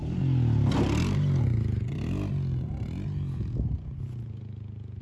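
ATV (four-wheeler) engine revving up and down as the quad passes close by, loudest about a second in, then fading as it rides away across the field, with a brief knock near four seconds.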